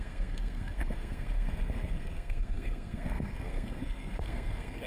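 Steady rush of river water with low rumbling wind buffeting the microphone, and a few faint clicks.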